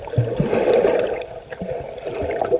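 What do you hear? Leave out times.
Muffled underwater sound picked up by a submerged camera: water moving and surging in irregular swells over a steady low hum.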